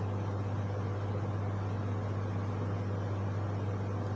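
A steady low mechanical hum from a running appliance, with an even hiss under it; the level stays constant throughout.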